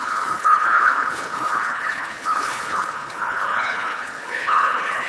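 A string of faint, short, chirping animal calls coming in quick clusters, loudest about half a second in and again near the end.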